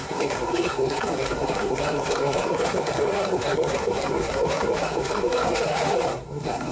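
Domestic electric sewing machine running steadily, stitching a seam through fabric, then stopping about six seconds in.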